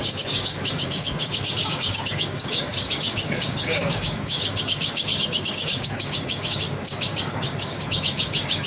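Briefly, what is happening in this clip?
Several juvenile European goldfinches chirping rapidly and without pause in high-pitched calls. These are begging calls while they are fed from a spoon.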